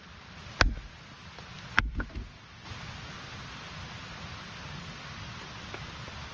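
Steady hiss of rain. About a second in there is a sharp knock, and another about two seconds in, followed by a few smaller knocks.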